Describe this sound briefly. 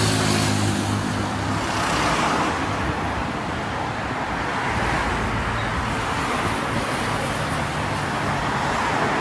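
Road traffic.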